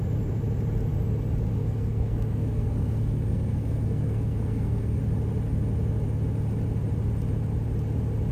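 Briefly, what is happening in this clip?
Peterbilt 379's straight-piped Detroit Diesel Series 60 inline-six running at a steady cruise of about 70 mph, a constant low drone heard from inside the cab.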